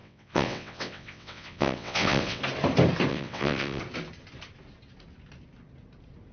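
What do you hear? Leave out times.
Old, rotten, termite-eaten ceiling boards being pulled down. Sharp cracks and knocks come one at a time.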